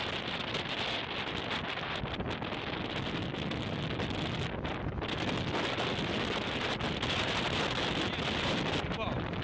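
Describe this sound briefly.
Wind blasting on the microphone atop a moving BTR-80 armoured personnel carrier, with the vehicle's engine and tyre noise underneath; a loud, steady rush throughout.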